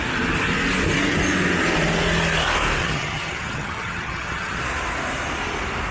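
Street traffic, with a motor vehicle passing close by: its engine and tyre noise build to a peak about two and a half seconds in, then fade, leaving a steady traffic hum.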